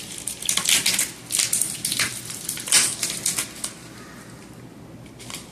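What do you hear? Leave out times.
Small clear plastic bag of sprinkles crinkling as it is handled and pulled at to get it open.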